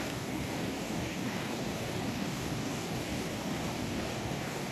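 Whitewater of the Kaveri River rushing steadily over rocks in rapids below the Kallanai Dam.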